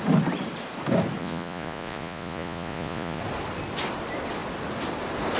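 Surf washing on a beach, with wind. Two short low thumps in the first second or so, and a few faint sharp clicks later on.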